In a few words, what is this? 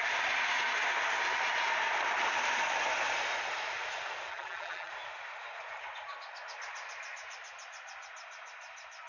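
train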